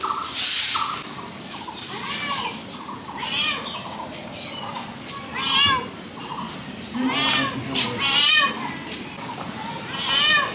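A soft grass broom swept twice over a packed-dirt yard, about a second apart. Then comes a run of short, high, rising-and-falling animal calls, several in quick clusters, that sound like a cat meowing.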